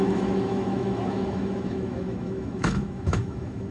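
A steady hum with several tones from a glass-door drink cooler, fading somewhat after the halfway point. Near the end come two sharp knocks about half a second apart, as the cooler door is shut.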